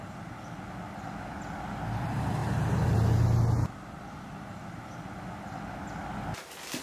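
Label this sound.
car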